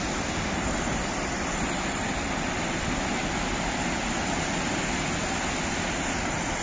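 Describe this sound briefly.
Chitrakoot Falls on the Indravati River in heavy flood flow, a loud, steady rush of water pouring over the rock ledges and crashing into the pool below.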